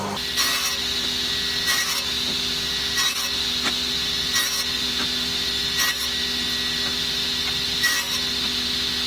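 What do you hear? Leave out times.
Sliding table saw running while ash balusters are cut.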